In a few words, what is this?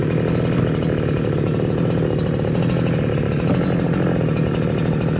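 chainsaw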